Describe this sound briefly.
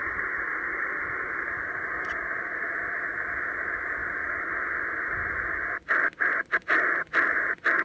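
Choyong LC90 radio's speaker hissing with band noise in upper-sideband mode on the 20-metre ham band, no station coming through.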